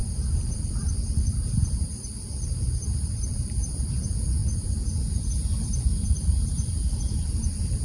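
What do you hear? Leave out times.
Steady high-pitched insect chorus: a continuous buzz with a regular pulsing chirp in it, over a low steady outdoor rumble.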